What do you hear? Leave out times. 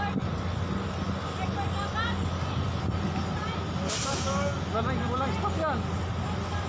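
Ferry's engines running with a steady low drone while the ship comes in to dock.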